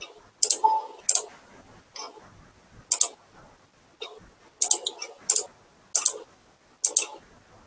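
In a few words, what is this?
computer mouse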